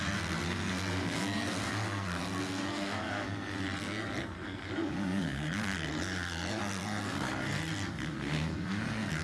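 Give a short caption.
Several motocross bikes racing on the dirt track, their engines revving up and down through the gears and overlapping.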